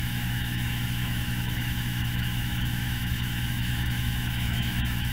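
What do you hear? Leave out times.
Steady low hum of room background noise, with a few constant low tones and no distinct events.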